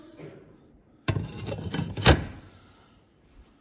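A sheet of stained glass set down on a wooden worktable: a short clatter of knocks starting about a second in, ending in one loud thunk.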